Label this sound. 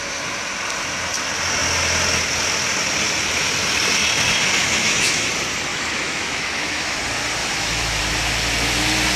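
truck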